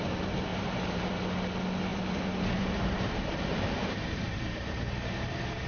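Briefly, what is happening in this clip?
1960 Austin LD light truck under way, its engine and road noise heard inside the cab.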